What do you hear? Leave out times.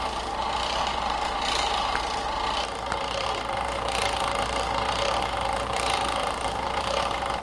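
Motor-driven rotor of a laser-projection machine running: a steady mechanical whir and hum with a regular rasping, rubbing pulse.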